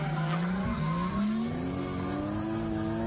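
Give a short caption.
Drift cars sliding sideways, engines revved hard, their pitch climbing and dropping sharply over and over, with tyres squealing on the skid pad.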